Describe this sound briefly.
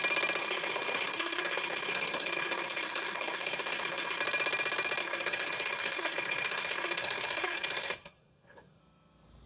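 Pneumatic impact wrench hammering on the forcing screw of a ball joint press, trying to push the caps out of a rusted-solid driveshaft U-joint. It runs in three long bursts.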